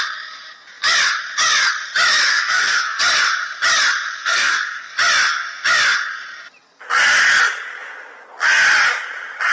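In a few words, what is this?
crow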